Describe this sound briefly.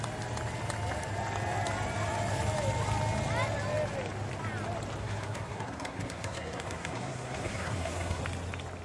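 Roadside crowd.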